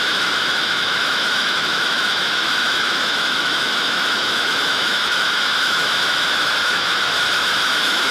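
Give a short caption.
Airflow rushing over a camera mounted on top of a Nimbus-2 glider's fuselage in flight: a steady, loud rush with a few constant high tones in it.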